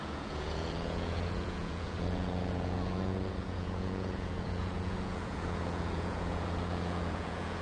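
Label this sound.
engine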